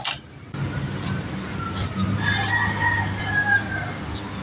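A sharp click near the start, then a faint, drawn-out animal call over steady background noise and a low hum.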